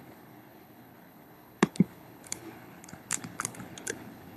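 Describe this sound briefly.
Computer mouse clicks and keyboard typing.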